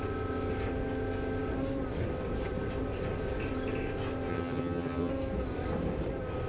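Cat 390F excavator's diesel engine working hard, with the whine of its hydraulic pumps and valves, several steady tones that shift slightly in pitch as the levers are worked.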